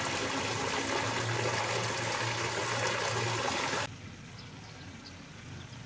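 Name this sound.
water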